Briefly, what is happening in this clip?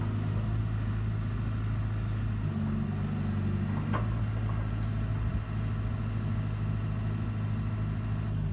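Hyundai 140 excavator's diesel engine running steadily while its bucket breaks up a brick shed.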